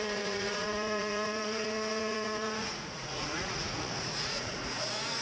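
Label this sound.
quad engine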